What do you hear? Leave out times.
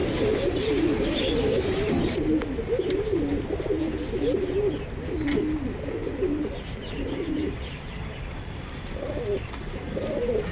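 Domestic pigeons cooing, many low coos overlapping one another without a break.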